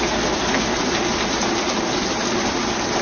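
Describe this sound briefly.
Heavy rain pouring steadily, with water streaming off a roof edge.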